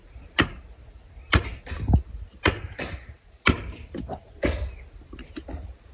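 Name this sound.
knocking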